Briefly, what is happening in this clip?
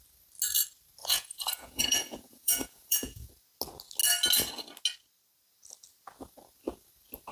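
Metal knife and fork clinking and scraping against a ceramic plate while cutting a sausage.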